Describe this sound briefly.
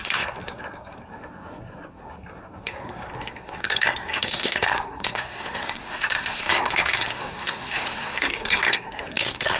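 A wooden marble machine running: 17 mm glass marbles click and clack along wire rails and wooden tracks and knock against each other in a near-continuous patter.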